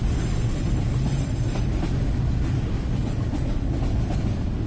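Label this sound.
freight train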